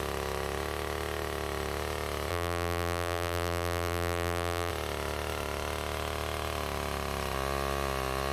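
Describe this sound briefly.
Vintage McCulloch bow saw's two-stroke engine running under load as it cuts down through a log, its pitch wavering.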